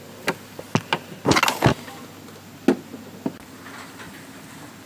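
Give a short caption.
Scattered clicks and knocks of handling noise as a phone camera and a plastic toy blaster are moved.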